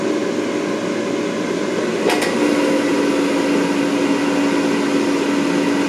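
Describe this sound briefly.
Philips Airfryer's fan running with a steady hum and airy noise.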